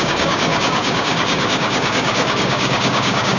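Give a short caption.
Frame sawmill (gang saw) running and sawing a log: the reciprocating frame of blades cutting through the wood with a steady, even, fast pulse of strokes.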